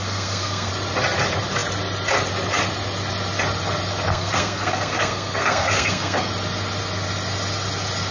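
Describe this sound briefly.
Crawler excavator's diesel engine running steadily with a low hum.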